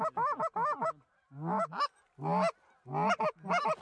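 Goose honks and clucks, several a second, coming in quick runs broken by short pauses.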